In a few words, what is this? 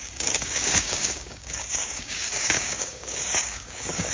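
footsteps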